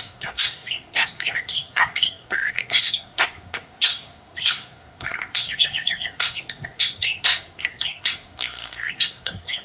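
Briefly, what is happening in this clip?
Budgerigar chattering: a quick, unbroken string of sharp chirps and clicks mixed with short warbled notes.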